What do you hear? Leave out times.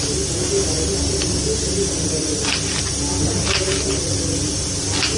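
Kitchen knife slicing okra on a wooden cutting board.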